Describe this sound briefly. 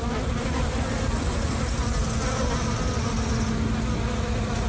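Bees buzzing faintly among flowers.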